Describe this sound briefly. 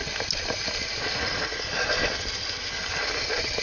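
A hooked wels catfish thrashing and churning the water at the surface, heard as a steady splashing wash, with a couple of sharp clicks.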